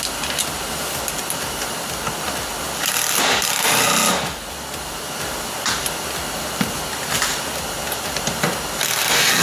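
Cordless power driver with a Torx bit on an extension running in two bursts of about a second each, several seconds apart, backing out the two front seat-mounting bolts. A few small clicks from handling the tool and the seat rail come between the bursts.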